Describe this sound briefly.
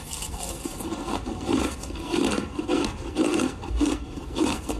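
Close-miked chewing of shaved and crushed ice.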